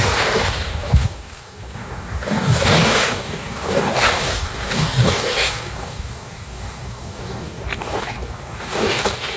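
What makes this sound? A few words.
water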